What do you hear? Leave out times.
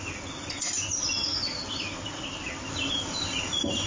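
Ground beef frying in a non-stick pan, sizzling steadily.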